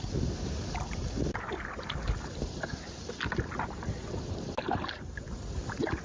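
Water sloshing and splashing in irregular strokes, with scattered small knocks and one sharp click about three seconds in.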